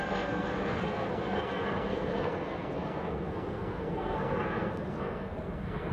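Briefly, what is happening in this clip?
Jet airliner engines running loud and steady, with a faint whine that drifts slightly lower in pitch.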